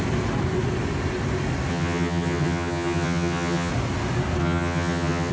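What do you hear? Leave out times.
Turbine Thrush turboprop engine and propeller running steadily in level flight, heard from inside the cockpit as a loud, even drone with a faint constant hum.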